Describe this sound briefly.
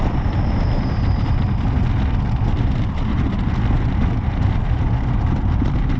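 Steady rushing noise of riding a bicycle along a paved path.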